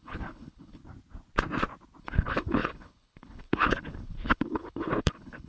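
Pen scratching on paper in short, irregular drawing strokes close to the microphone, with a low rubbing rumble from the hand on the page and a sharp tick near the end.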